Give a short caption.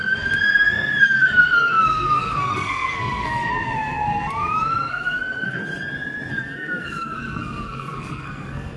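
Emergency vehicle siren sounding a slow wail. Its pitch rises quickly and falls slowly, about two and a half times, over a low rumble of street noise.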